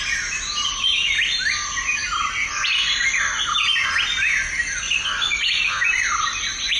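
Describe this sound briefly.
Many small birds chirping, a dense chorus of quick short calls that goes on steadily throughout, with a faint steady high hum beneath.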